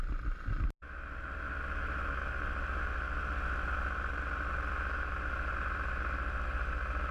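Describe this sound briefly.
Paramotor engine and propeller running steadily in flight, an unbroken drone at constant pitch.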